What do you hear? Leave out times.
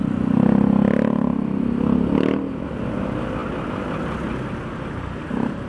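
Small motor scooter engine running at low speed in stop-and-go traffic, with surrounding traffic noise.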